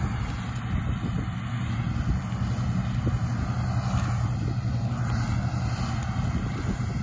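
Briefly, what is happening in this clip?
John Deere 7720 combine harvesting soybeans: a steady diesel engine and threshing-machinery drone that grows a little louder as the combine comes closer.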